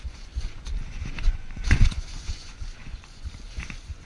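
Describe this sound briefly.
Mountain bike rolling fast over rough trail.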